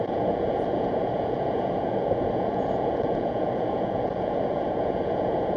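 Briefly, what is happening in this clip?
Steady road noise inside a car cruising at highway speed: tyres rolling on the bridge roadway with engine and wind noise, heard from inside the cabin.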